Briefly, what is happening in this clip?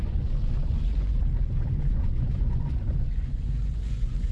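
Chevrolet Prisma 1.4 car driving slowly along a rough, muddy dirt track, its engine running steadily under heavy wind rumble on an outside-mounted microphone.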